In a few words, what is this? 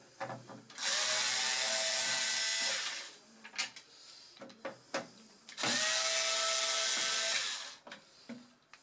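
power screwdriver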